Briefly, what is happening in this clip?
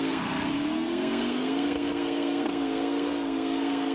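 Twin-turbo Corvette C6 drift car's swapped 5.3-litre V8 running hard, its revs rising and falling again and again as it drifts, with tyres squealing.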